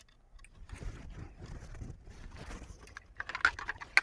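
Light clicks and small knocks from a stereo microscope and its small parts being handled on a silicone work mat, with a denser burst of clicks near the end.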